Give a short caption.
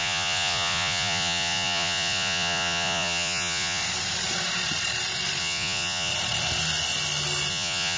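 An electric power tool cuts through the Land Rover Discovery's roof, running steadily with a high whine.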